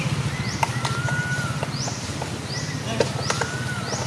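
High-pitched chirping calls repeat about once a second, each sweeping up and back down, with a few thinner whistles and clicks, over a low steady hum.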